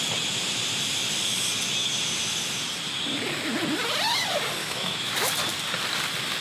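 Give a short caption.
Steady rushing hiss of water.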